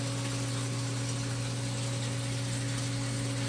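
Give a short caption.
Steady hum of reef aquarium pumps with water running, unchanging throughout.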